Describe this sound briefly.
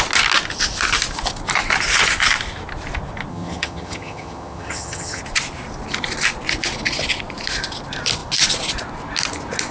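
A paper library slip handled against a paperback book.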